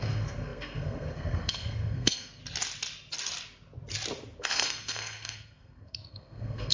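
Plastic LEGO bricks clicking and rattling as they are picked from a pile on a tabletop and pressed onto a build, in a series of short irregular clatters with one sharp snap near the end.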